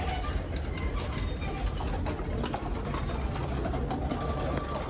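Motor vehicle running: a steady low engine rumble with road noise and scattered small rattles.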